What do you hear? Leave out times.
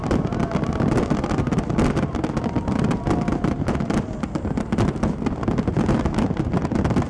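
Aerial fireworks display: a dense, continuous run of bangs and crackling shell bursts.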